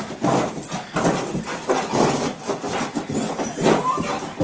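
Golden retriever–Labrador mix running and pouncing on carpet, its paws thudding and scuffing in quick irregular steps as it chases a flashlight spot.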